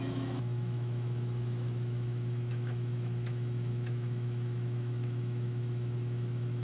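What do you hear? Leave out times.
Steady hum of running woodworking machinery, with a strong low drone and a few steady tones.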